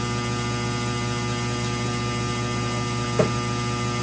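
Steady electrical mains hum, with a brief click about three and a half seconds in.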